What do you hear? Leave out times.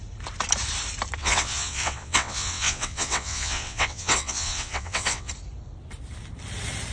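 Crunching and scraping over dry leaves and a dirt path, in dense irregular strokes from footsteps.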